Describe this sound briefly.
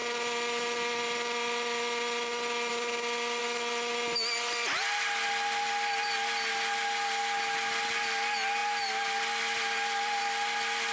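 Small gas engine of a dethatching machine running steadily.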